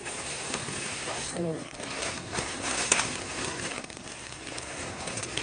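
Small clicks, scrapes and rustles of breakfast being eaten at a table, cutlery and crockery against a haze of room noise, with one sharper click a little past the middle. A brief spoken word comes about one and a half seconds in.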